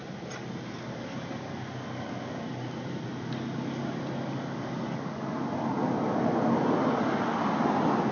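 Steady noise of a motor vehicle, growing louder from about five and a half seconds in.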